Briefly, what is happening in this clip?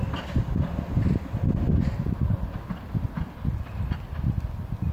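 Narrow-gauge train hauled by a Decauville 0-4-0 steam locomotive passing.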